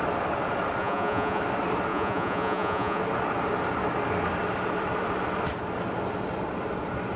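Sharp VH3 milling machine running under power, with its main motor and table-feed gearing making a steady mechanical whir that carries several gear tones. About five and a half seconds in there is a click and the level drops slightly as the feed changes.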